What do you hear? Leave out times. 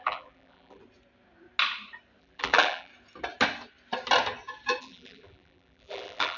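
Crockery plates and bowls clattering and clinking as they are handled and set down.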